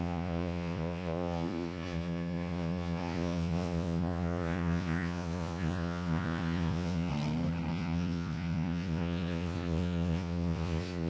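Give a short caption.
Several enduro motorcycle engines revving hard, their pitch climbing and dropping over and over as the riders work the throttle through the track.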